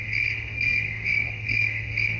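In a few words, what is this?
insects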